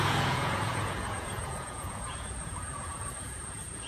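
Low rumble of a passing vehicle, loudest at first and fading over about two seconds. A steady thin high whine and a few faint short chirps run alongside it.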